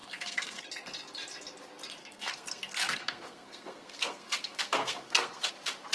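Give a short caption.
Restaurant kitchen work.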